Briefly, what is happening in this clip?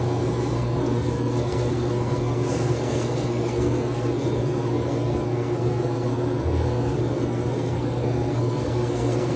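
Bathroom exhaust fan running with a steady hum.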